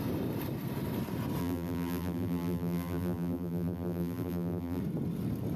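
Wheel loader's diesel engine running steadily as the machine drives across loose sand.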